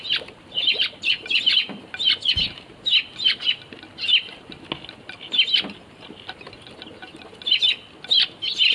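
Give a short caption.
Eurasian tree sparrows chirping, many short sharp chirps in quick runs.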